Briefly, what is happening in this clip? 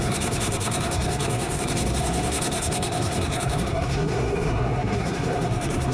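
Purple colored pencil shading on drawing paper: a continuous scratchy rubbing of the lead in back-and-forth strokes.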